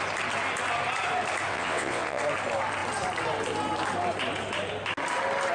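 Steady crowd chatter in a big table tennis hall, with many sharp clicks of celluloid balls striking bats and tables across the hall. The sound cuts out for an instant near the end.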